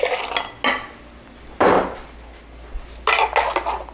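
Kitchenware clinking and knocking on the counter as a latte is poured from a stainless milk pitcher into another cup: a couple of separate knocks, then a quick run of sharp clinks near the end.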